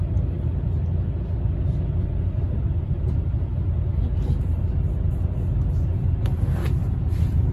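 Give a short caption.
Inside a city bus, a steady low rumble of the engine and drivetrain.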